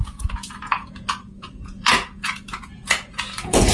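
Screwdriver prying at the plastic casing and fabric grille of a Bluetooth speaker, with hands working the speaker body loose: a run of small clicks and scrapes, the sharpest about two seconds in, and a longer scrape near the end.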